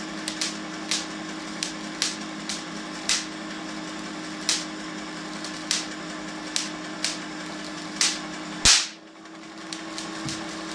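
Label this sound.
electric spark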